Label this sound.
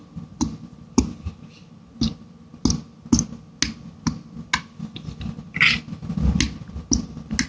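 slime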